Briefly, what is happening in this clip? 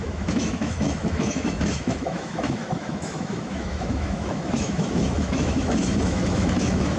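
Indian Railways diesel-hauled passenger trains passing at close range.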